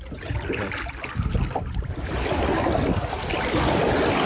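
Kayak paddle strokes dipping and splashing in river water, growing louder about halfway through.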